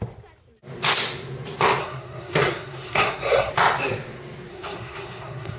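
A run of about five sharp smacking hits, roughly two-thirds of a second apart, starting about a second in: blows landing in a staged fight.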